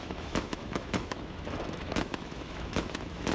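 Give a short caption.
Aerial fireworks going off in quick succession, many sharp bangs and crackles.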